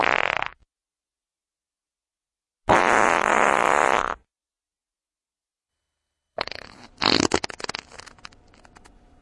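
Three farts one after another, cut apart by dead silence: a short one just under half a second in, a longer one of about a second and a half starting about two and a half seconds in, and a sputtering run of bursts starting near seven seconds that trails off.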